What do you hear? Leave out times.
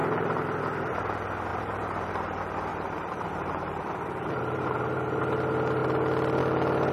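Victory Cross Roads motorcycle's V-twin engine running at a steady cruising pace.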